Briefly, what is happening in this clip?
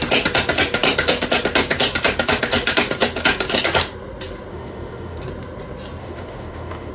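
A deck of tarot cards being shuffled overhand.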